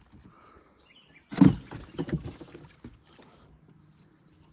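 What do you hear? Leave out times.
A freshly unhooked catfish landing in the boat.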